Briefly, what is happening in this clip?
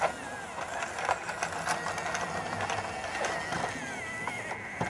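Battery-powered knockoff Thomas transformer toy train running, its small motor and plastic gearbox whirring with a steady hum and a regular pulsing clatter.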